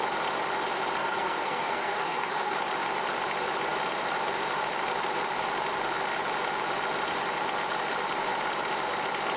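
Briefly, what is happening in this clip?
1992 Shizuoka B-15V CNC vertical machining center running under power: a steady mechanical hum with several constant whining tones, unchanging in level.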